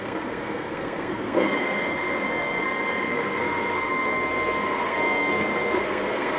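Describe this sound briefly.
1993 Summit 20" x 80" gap bed engine lathe running under power: a clunk as it starts.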